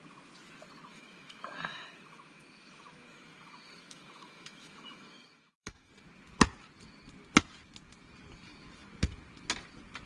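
Sharp chopping knocks, about five of them a second or two apart in the second half, over a faint steady insect drone.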